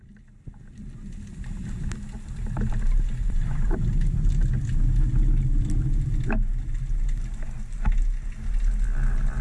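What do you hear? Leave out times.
Underwater noise picked up by a camera mounted on a speargun: a steady low rumble.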